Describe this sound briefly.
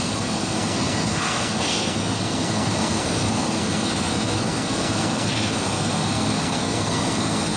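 Blown film machine's winder running, a steady industrial machine drone with constant hum tones.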